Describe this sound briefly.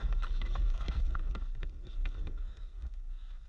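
Mountain bike riding fast down rocky, loose-gravel singletrack: a continuous low rumble of tyres over stones and wind on the microphone, with many sharp clicks and knocks as the bike rattles over rocks.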